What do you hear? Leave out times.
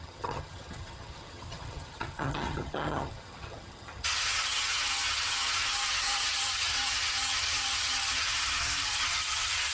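A few scattered clicks and knocks.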